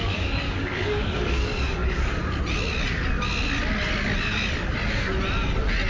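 Birds calling with short, arched notes repeated several times a second, over a low steady rumble.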